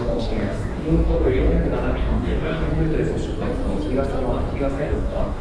tokyo, airport, announcement
A short japanese announcement in the departure area
international city scapes - topographic field recordings and social ambiences
28 June 2011, 18:27